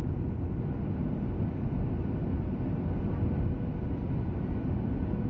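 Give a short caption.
Steady cabin roar of a Ryanair Boeing 737 jet airliner in flight on approach with flaps down, heard from a seat over the wing: engine noise and rushing air, with a faint steady hum on top.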